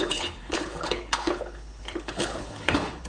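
Kitchen utensils clinking and knocking in several separate strikes. Near the end a wooden spoon starts stirring melted butter and seasonings in a glass measuring cup.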